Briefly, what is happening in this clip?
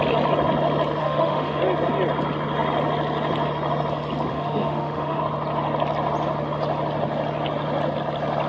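A riverboat's diesel engine running steadily.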